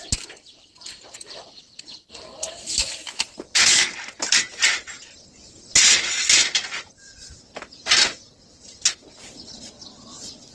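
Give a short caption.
Thin steel flat bars clinking, knocking and scraping against a steel frame as they are handled and bent by hand into an arc. The knocks come irregularly.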